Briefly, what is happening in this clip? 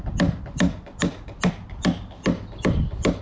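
Hammer driving an oak peg into a drawbored joint of a larch timber frame.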